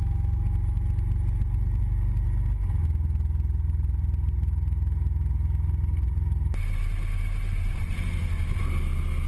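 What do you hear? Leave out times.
A motorcycle riding along, recorded from a camera on the rider or the bike: a steady engine drone mixed with heavy wind rumble on the microphone.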